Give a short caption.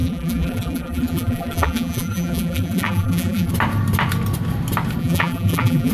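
Air being pumped into an Estrella Parco air rifle through its built-in pump: about a dozen sharp clicks at uneven intervals, over a low steady hum.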